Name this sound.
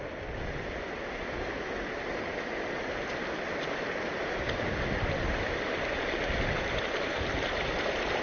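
creek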